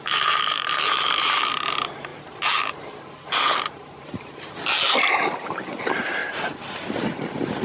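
Fishing reel under load from a hooked Russian sturgeon, giving a rattling mechanical whirr in bursts. A long run of about two seconds comes at the start, followed by several short bursts.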